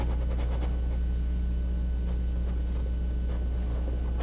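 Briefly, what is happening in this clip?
Paintbrush scratching lightly over canvas in short, irregular strokes as acrylic paint is dry-brushed on, over a steady low electrical hum.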